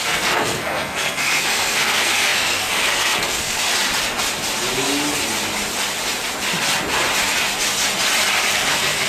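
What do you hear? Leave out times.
A high-velocity pet grooming dryer blows a steady, loud rush of air through its hose onto a dog's coat.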